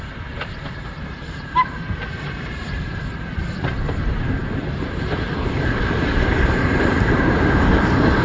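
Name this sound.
steam train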